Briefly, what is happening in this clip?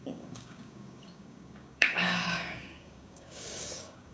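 A woman sniffing and huffing out sharp breaths, her mouth burning from chilli-spicy food, in four short bursts.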